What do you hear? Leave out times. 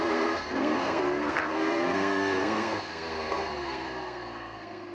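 Off-road vehicle's engine heard from on board, revving up and down as the throttle is worked.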